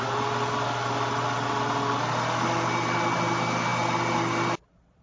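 Countertop blender motor running steadily at speed, whirring a thin liquid cake batter of juice, eggs, oil and sugar, then switched off abruptly about four and a half seconds in.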